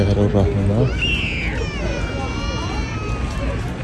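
Passers-by talking outdoors: a voice speaking briefly, then a high sliding call about a second in, followed by a longer high, wavering sound.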